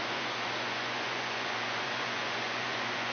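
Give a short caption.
CB radio receiver static with no station on the channel: a steady rush of hiss over a low hum.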